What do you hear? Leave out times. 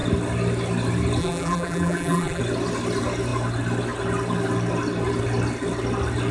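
Aquarium filter running: a steady wash of moving water with a low, even hum underneath.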